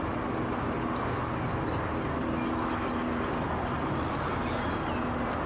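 Steady rumble of distant engine noise with a low, even hum, and a few faint, short high bird chirps scattered through it.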